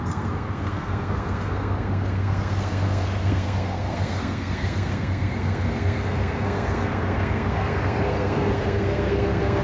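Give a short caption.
Steady highway traffic noise, a continuous low rumble of road vehicles.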